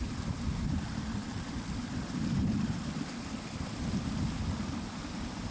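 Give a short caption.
Wind buffeting the microphone in uneven gusts over a steady hiss.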